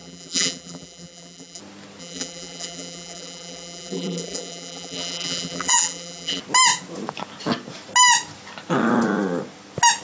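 A french-fries squeaky toy squeaking sharply five times, with a small dog's short low growls between the squeaks.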